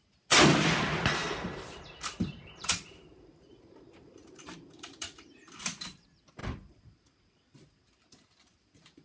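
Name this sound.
gunshot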